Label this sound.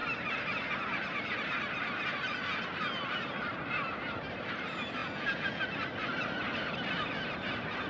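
seabirds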